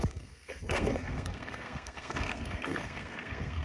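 Mountain bike riding fast down a dirt trail: tyre rumble and bike rattle mixed with wind on the microphone. A sharp knock comes just after the start, followed by a brief lull before the rolling noise picks up again.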